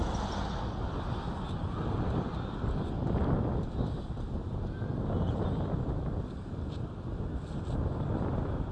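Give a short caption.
Steady, loud wind buffeting on the microphone, mixed with street traffic noise from passing and idling cars, while the camera keeps moving along the sidewalk.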